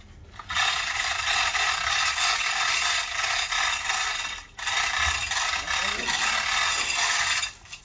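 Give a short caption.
Metal ratcheting mechanism clattering in three long spells.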